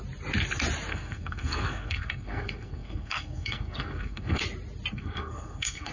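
Scattered small clicks and metal taps as the chrome rim and adjusting screws of a motorcycle headlight are handled by hand, about one a second, the sharpest a little over halfway through.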